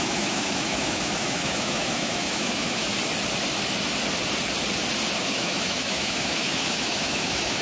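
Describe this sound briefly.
Waterfall cascading over rock: a loud, steady rush of water.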